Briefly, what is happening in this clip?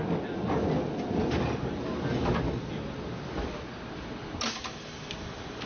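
1928 Peter Witt streetcar running along steel rails, with a steady low rumble and irregular clicks and knocks from its wheels over the track.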